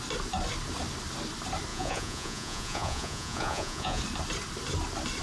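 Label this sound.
frying pan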